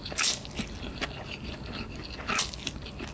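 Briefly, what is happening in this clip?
Close-miked chewing of cooked instant noodles eaten by hand.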